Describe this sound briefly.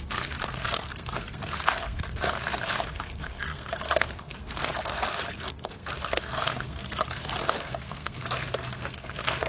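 Wet sand-and-cement mud crumbling under hands into a basin of water: continuous gritty crackling with sloshing and trickling water.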